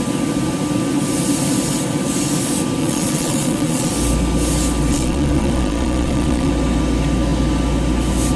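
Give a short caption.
Airbrush spraying light tack coats of 2K clear in a run of short hissing bursts, over the steady rush of a paint booth's exhaust fan.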